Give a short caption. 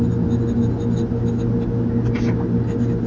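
Glass dip pen nib scratching faintly across paper as a word is written, with a few small ticks from the nib, over a steady low hum.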